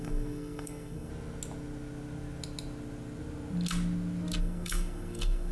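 Computer mouse buttons clicking now and then, more often in the second half, over a steady low electrical hum.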